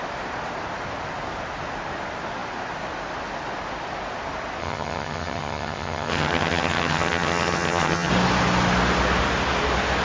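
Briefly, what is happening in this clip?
Steady rush of river water spilling over a low weir.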